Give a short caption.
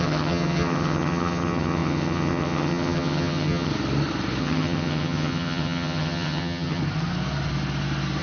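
Off-road SUV engines running and revving through mud and water, the pitch rising and falling with the throttle.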